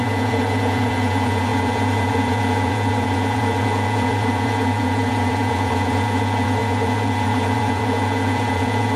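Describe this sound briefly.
Milling machine running with a steady hum as a 1/8-inch end mill cuts through a casting.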